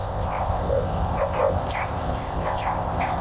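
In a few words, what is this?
animal calls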